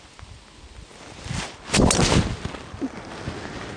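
Golf driver swung at about 104 mph clubhead speed: a brief rising swish of the downswing about one and a half seconds in, then the sharp crack of the clubhead striking the ball about two seconds in.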